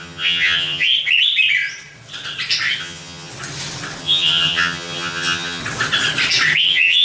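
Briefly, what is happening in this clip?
Red-whiskered bulbuls singing.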